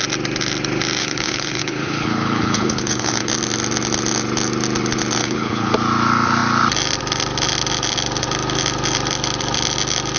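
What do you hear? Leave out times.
Wire-feed welder arc crackling and buzzing as steel square tubing is welded, stopping for a moment several times between runs, over a steady low hum.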